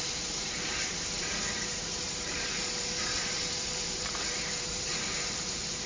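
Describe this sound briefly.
Victorian Railways R-class 4-6-4 Hudson steam locomotive R766 standing with steam hissing steadily, a faint steady whine underneath.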